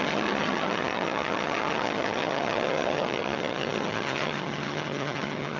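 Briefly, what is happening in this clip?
Narrow-gauge steam locomotive and tender running through a rail yard.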